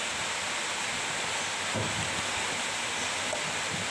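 A steady, even hiss, with a soft low knock about halfway through and a short tick near the end.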